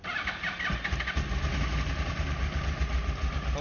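2012 Yamaha R1's crossplane-crank inline-four turning over on the electric starter for about a second, then catching and settling into a steady idle.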